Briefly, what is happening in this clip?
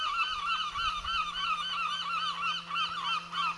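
A flock of geese honking continuously in rapid, overlapping calls.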